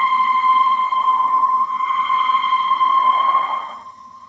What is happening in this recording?
Ghostly C Note
A recording of a piano playing a C note, paulstretched into an ambient soundscape.
ambient, C, ghost, ghostly, note